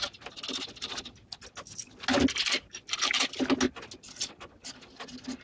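Steel jig plates clinking and knocking against each other and the steel bench as they are handled and clamped, with small metallic clicks of nuts being fitted onto studs. The loudest knocks come in two clusters, about two and a half and three and a half seconds in.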